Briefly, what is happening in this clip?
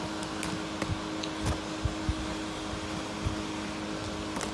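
A steady low hum in a small room, with a few faint soft clicks and rustles from trading cards being handled.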